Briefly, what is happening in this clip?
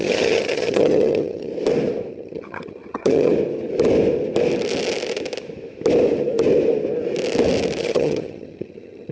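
Fireworks going off in a rapid, almost unbroken run of bangs and crackling bursts.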